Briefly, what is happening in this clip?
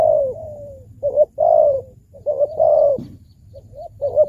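Spotted dove cooing over and over, in short phrases of two or three notes.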